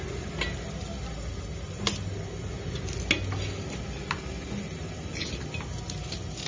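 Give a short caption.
Metal spoon clinking and scraping against a steel plate as masala chicken is served onto it, in scattered sharp clicks.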